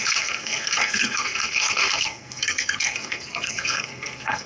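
Yogurt being beaten with spices in a bowl: a utensil clinks and scrapes rapidly against the bowl for about three seconds, then slows to a few scattered taps.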